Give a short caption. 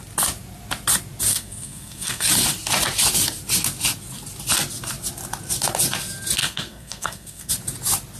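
Sheet of A5 paper being folded and its crease smoothed by hand: faint, irregular rustling and crinkling with scattered sharp crackles.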